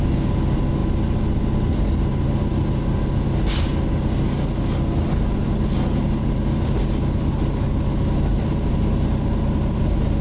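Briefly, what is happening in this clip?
Diesel railcar running along the line, heard from inside the car: a steady, loud engine drone with rail noise.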